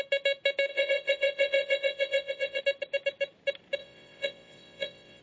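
Desert Gold 3 metal detector sounding its target tone: a rapid even string of about eight short beeps a second, breaking about three and a half seconds in into a few separate beeps.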